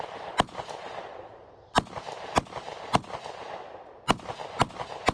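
A gun fired about ten times, the shooter emptying the magazine. The shots come roughly half a second apart in short strings, with two pauses of over a second, and each leaves an echoing tail.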